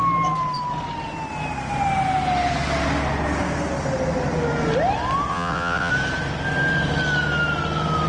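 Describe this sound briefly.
Star 266 fire engine on an emergency run.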